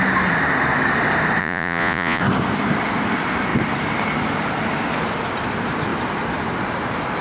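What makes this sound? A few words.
vehicle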